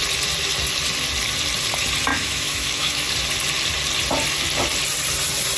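Onion-tomato masala sizzling as it fries in oil in a cooking pot while it is stirred, with a few sharp clicks of the spoon against the pot.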